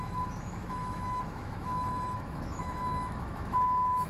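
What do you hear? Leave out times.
Front-end loader garbage truck backing up.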